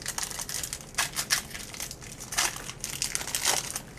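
Foil wrapper of a Panini Phoenix football card pack crinkling as it is torn open by hand: a run of irregular crackles, loudest about a second in and again near the end.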